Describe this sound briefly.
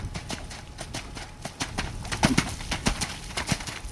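Horse's hoofbeats splashing through puddles in a waterlogged sand arena, a quick rhythmic clatter that grows louder as the horse comes close and passes.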